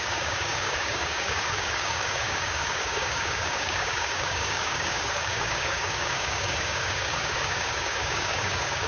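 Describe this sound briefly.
Small forest stream flowing, a steady rush of running water with no change.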